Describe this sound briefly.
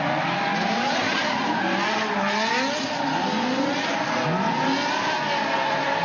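Drift cars sliding with their tyres screeching in a steady high squeal.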